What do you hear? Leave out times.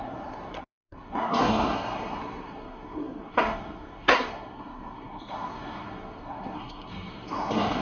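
Racquetball play in an enclosed court: sharp cracks of the ball off racquets and walls, echoing.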